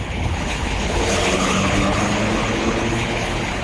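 A car engine running, swelling to its loudest about one and a half seconds in and then easing off, heard inside a concrete parking garage.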